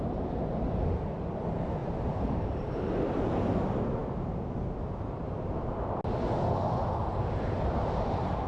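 Interstate traffic rushing past close by, a steady road roar that swells as a large truck goes by about three seconds in and again near the end.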